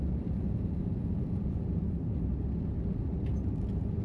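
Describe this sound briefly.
Steady low rumble inside an airliner's cabin during the climb: jet engines and rushing airflow heard through the fuselage, even and unbroken throughout.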